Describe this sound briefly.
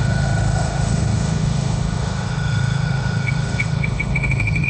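Low wind rumble on the microphone, with a faint steady high whine from the distant RC Cessna 182 in flight.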